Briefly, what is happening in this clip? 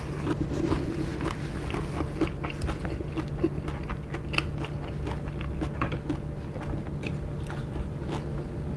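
Someone biting into and chewing a deep-fried prawn dumpling.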